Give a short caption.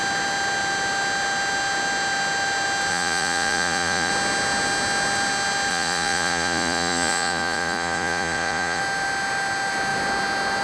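Radio-controlled Drifter ultralight model plane in cruising flight, heard through its onboard camera: a steady motor whine held at one pitch over a continuous rush of wind and propeller noise.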